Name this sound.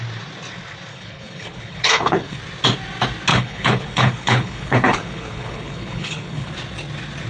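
hammer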